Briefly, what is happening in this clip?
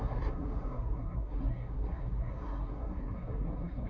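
Car cabin driving noise: a steady low engine hum and tyre noise on asphalt.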